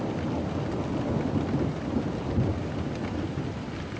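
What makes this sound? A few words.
rain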